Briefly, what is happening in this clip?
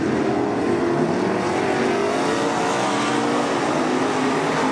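A pack of USRA Modified dirt-track race cars running at racing speed, their V8 engines overlapping. The engine notes climb and fall over and over as the cars accelerate and lift through the laps.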